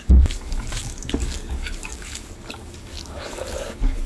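Fingers mixing rice with chicken curry gravy on a plate by hand, making many small wet, sticky squelches and clicks. A loud low thump comes about a third of a second in.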